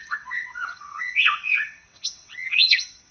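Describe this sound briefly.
White-rumped shama singing: rapid, varied whistled phrases and chattering notes delivered in bursts with short pauses between.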